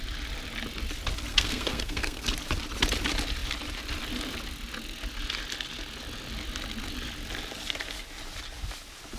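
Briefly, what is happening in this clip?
Mountain bike ridden along a dirt cross-country trail: tyre noise and rattling of the bike over the ground, with wind rumble on the camera microphone.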